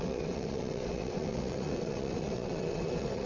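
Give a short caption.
Single-engine turboprop aircraft heard from inside the cockpit, running steadily on the ground before takeoff.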